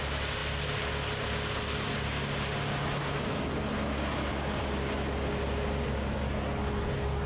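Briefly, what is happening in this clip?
Valtra tractor engine running steadily under load while mowing with a front mower.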